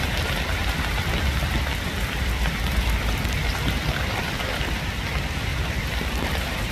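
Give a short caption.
Steady rain falling in an even hiss.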